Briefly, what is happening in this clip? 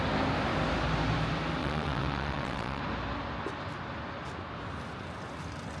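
Road traffic going by.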